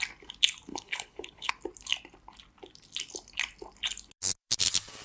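Close-miked mouth sounds of a person chewing raw salmon: irregular wet, squishy clicks and smacks. About four seconds in they cut off suddenly, and after two short bursts a steady hiss with a faint hum takes over.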